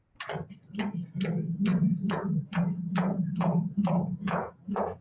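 Jump rope being skipped, the rope slapping the floor about twice a second in a steady rhythm that starts about half a second in.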